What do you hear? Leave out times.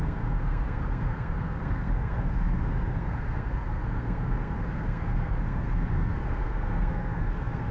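Car driving, heard from inside the cabin.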